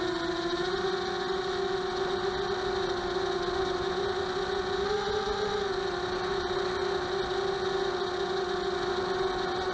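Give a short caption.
Brushless motors and propellers of a Vortex 250 FPV racing quadcopter whining steadily in flight, heard through its onboard camera.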